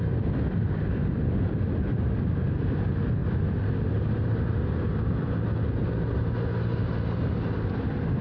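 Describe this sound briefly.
Motorcycle engine running steadily at cruising speed, heard from the rider's seat together with road noise.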